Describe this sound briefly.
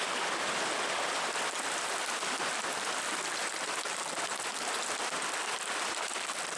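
Bacon sizzling in a frying pan, a steady hiss; in the last stretch eggs fry in a lidded pan over campfire coals and the sizzle grows louder and brighter before it cuts off. A run of sharp clicks opens it.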